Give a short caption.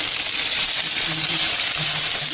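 Stuffed whole fish frying in a little oil on a flat tawa over a low gas flame: a steady, even sizzle.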